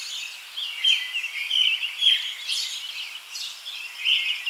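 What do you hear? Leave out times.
Several small songbirds chirping and trilling in a busy chorus, with short high chirps overlapping one another.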